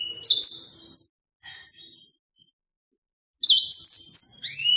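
Yellow-fronted canary singing: a short phrase of high whistled notes, a pause of a couple of seconds, then a second, longer phrase of whistles with quick slurs up and down.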